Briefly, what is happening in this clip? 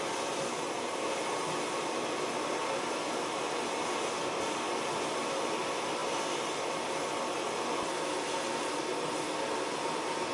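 Sandblast gun in a blast cabinet firing abrasive with compressed air: a steady, unbroken hiss as it strips rust and paint from the steel body of a vintage Tonka dump truck.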